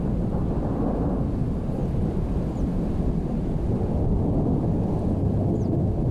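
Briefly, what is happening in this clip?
Thunder from a supercell rumbling almost without a break, in slow swells.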